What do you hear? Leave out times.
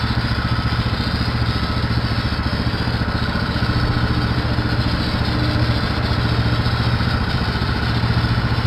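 Small engine running steadily at one constant speed, as on a gas-powered washing or spraying rig.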